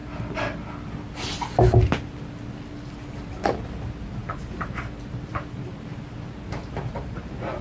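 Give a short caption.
Gloved hands handling and tilting a paint-covered vinyl record on a paper-covered worktable: scattered light knocks and rustles.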